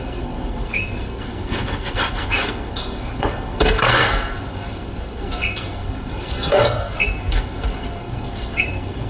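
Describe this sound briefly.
Kitchen knife sawing and scraping through sandwich bread on a cutting board.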